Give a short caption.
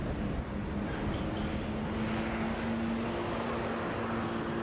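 Jet engines of a Boeing 737-800 on final approach.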